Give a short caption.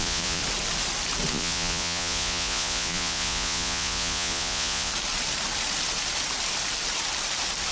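Steady rain hiss that fades in.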